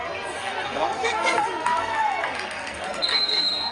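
Several spectators and coaches shouting at once during a wrestling bout, overlapping voices rising and falling, with a few soft thuds on the mat. A thin, steady high squeak comes in near the end.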